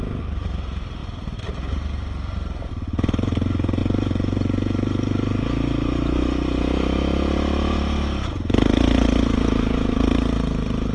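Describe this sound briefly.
Yamaha Raptor 660R ATV's single-cylinder four-stroke engine running on and off the throttle, its revs rising and falling.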